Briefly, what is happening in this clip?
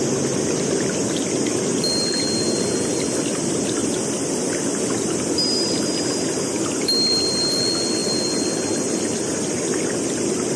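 Steady rush of running water, with short high chirping tones now and then and a few brief louder swells.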